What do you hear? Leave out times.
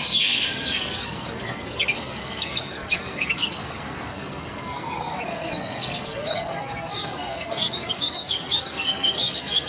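Birds chirping and calling over a faint outdoor background.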